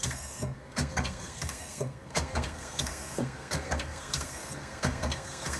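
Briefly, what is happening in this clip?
Doosan Lynx 220LC CNC lathe, first a steady machine hum with a few fixed tones.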